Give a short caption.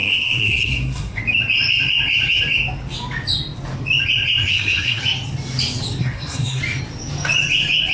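Small aviary finches and canaries chirping and calling: many short high chirps.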